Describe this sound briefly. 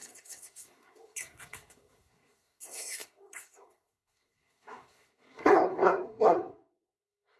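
A dog barking.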